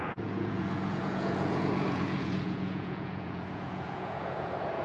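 Steady hum of a vehicle engine with road noise, broken by a short dropout about a third of a second in.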